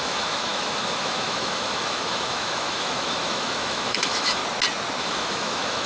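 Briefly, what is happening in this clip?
Knife and fork clinking against a stainless steel plate while cutting grilled chicken: sharp metallic taps, singly and in small clusters, a handful of times, over a steady outdoor hiss.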